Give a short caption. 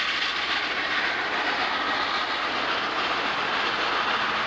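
Long passenger train's cars rolling past with steady wheel and rail clatter, while Norfolk & Western Class A 2-6-6-4 steam locomotive No. 1218 works upgrade ahead of them, its exhaust heard behind the car noise.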